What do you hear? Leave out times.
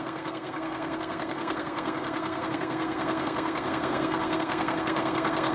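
An engine running steadily with a fast, even pulse.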